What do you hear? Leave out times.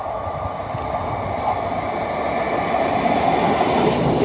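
Vintage narrow-gauge electric train approaching and passing at speed, its running noise of wheels on rail growing steadily louder as it nears.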